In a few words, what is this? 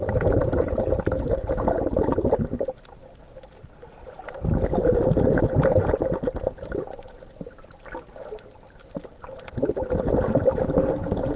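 water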